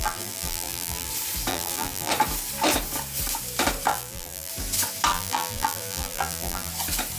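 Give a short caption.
Sausage meat, onion and green pepper sizzling as they fry in a pan, while a wooden spoon breaks up and stirs the meat.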